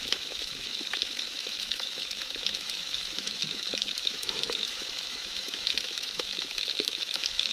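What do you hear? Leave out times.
Underwater ambience in a shallow sea bay: a steady hiss with a dense scatter of small crackling clicks and occasional faint low blips.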